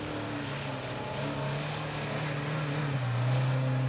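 Engines of a Lada Niva and a Chevrolet Niva running under load as the off-roaders drive through wet slush and mud, the nearer Lada Niva passing close by. The engine note steps down slightly about three seconds in.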